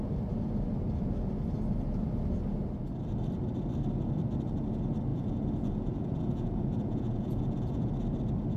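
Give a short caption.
Steady low roar of an Airbus A350-900 airliner in flight, heard inside the cabin: engine and airflow noise without a break.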